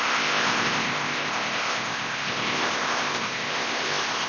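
Steady rain and wind on a greenhouse roof, an even hiss with no breaks.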